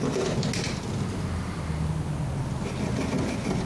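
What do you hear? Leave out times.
Soft scratches and taps of a carpenter's pencil and tape measure being handled on a foam tile backer board while a measurement is marked out.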